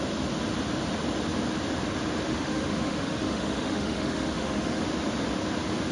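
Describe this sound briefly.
Fire engine's engine running steadily to drive its pump, mixed with the hiss of a hose stream spraying water.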